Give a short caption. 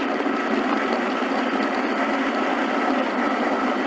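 HO-scale model train running along the track: a steady whir of its small motor and gear drive with a constant whine, and a few faint clicks.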